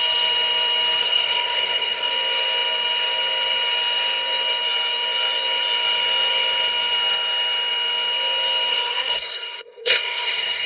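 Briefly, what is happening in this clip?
Bandsaw running and cutting through thick wood, a steady motor and blade whine with high, even tones.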